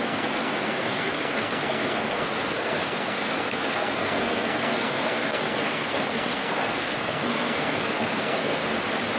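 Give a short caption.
Heavy rain falling in a steady hiss, with a few faint drop clicks now and then.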